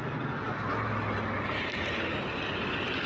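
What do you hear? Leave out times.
Toyota HiAce minibus driving over a railway level crossing toward the listener, its engine and tyre noise growing steadily louder as it comes near.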